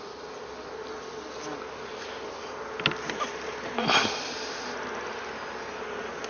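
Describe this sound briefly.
Honey bees from an opened hive buzzing in a steady hum.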